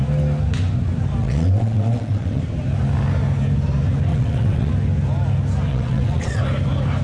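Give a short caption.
Ford Falcon XB's engine running, idling with several throttle blips that raise the revs and let them fall back, as the car starts to pull away.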